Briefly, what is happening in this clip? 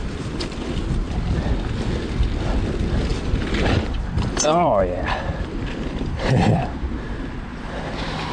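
Wind buffeting the microphone and the rattle and knocks of a full-suspension mountain bike rolling fast over a bumpy dirt trail.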